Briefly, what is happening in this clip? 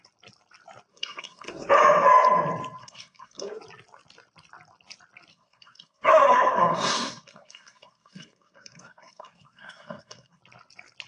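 An animal calling repeatedly.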